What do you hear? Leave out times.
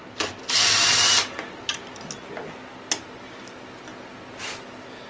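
Cordless drill spinning a bolt out of a garbage disposal's housing while its nut is held with pliers.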